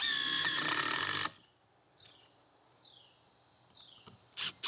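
DeWalt DCF787 20-volt brushless compact impact driver with a T25 bit driving a 3-inch screw into treated 2x8 lumber. It runs for about a second and a half, then stops, and a couple of short clicks follow near the end.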